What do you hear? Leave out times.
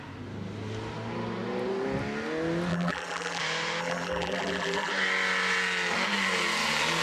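Historic rally cars at speed. An Alfa Romeo coupé's engine revs up and drops back repeatedly as it climbs through the gears.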